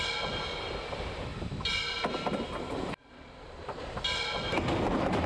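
Train horn sounding in three blasts, the first the longest, then the loud rumble and clatter of a train passing directly overhead.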